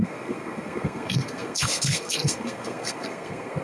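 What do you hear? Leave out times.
Soft, irregular thumps of kittens' paws landing as they run and pounce on a carpeted floor.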